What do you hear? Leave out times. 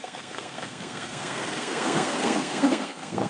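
Snowboard sliding and scraping over snow, with wind buffeting the microphone, growing louder as the rider falls.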